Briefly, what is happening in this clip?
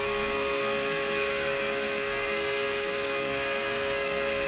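Steady hum of a compression testing machine loading a concrete cylinder.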